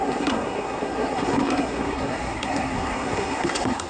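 Steady wash of sea water and wind around a small open fishing boat, with a few short knocks, the loudest near the end.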